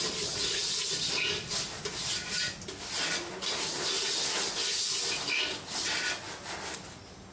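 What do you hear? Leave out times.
Dry grains being swished and scraped around a metal pot with a bundle of thin sticks, in quick repeated strokes.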